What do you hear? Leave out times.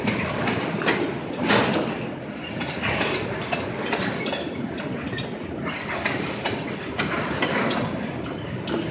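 A freight train's empty grain hopper wagons rolling past, their wheels clicking and clattering over the rail joints above a steady rumble.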